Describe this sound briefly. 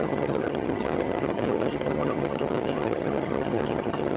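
Steady car-cabin noise while driving at low speed: engine and road noise picked up by a dashboard camera's built-in microphone inside the car.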